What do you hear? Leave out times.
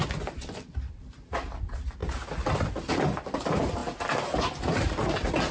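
Kittens scampering and wrestling on the blanket floor of a fabric playpen.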